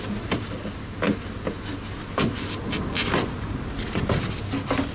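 Plastic windshield cowl panel of a Mercedes W211 being worked loose by hand, giving scattered plastic clicks and knocks at irregular intervals, the sharpest about two and a half seconds in.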